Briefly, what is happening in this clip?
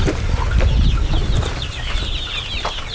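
Young broiler chickens peeping: many short, high, falling chirps overlapping continuously, with low thumps of walking mixed in.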